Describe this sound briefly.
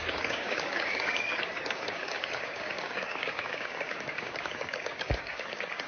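Crowd applause.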